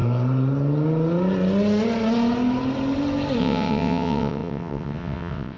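Sports car engine accelerating hard, its pitch rising steadily, then dropping with an upshift about three and a half seconds in and pulling again before fading away.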